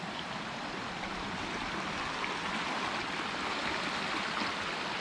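Shallow mountain stream flowing over rocks: a steady rushing of water that grows slightly louder toward the end.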